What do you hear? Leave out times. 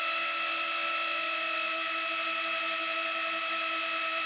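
Hover:bit hovercraft's small electric motor spinning its propeller at throttle under radio remote control: a steady high whine that sags slightly in pitch.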